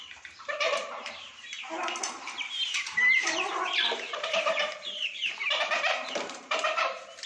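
Domestic chickens clucking, short calls coming one after another with a few higher squeaky notes mixed in.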